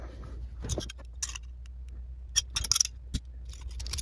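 Light, irregular metallic clicks and scrapes as small Phillips screws are worked out of a PCIe card's sheet-metal bracket, with a cluster of clicks about three seconds in.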